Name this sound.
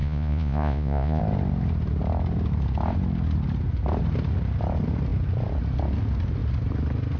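motorcycle engine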